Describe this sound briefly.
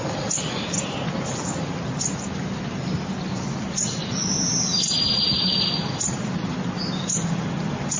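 Bird calls repeating.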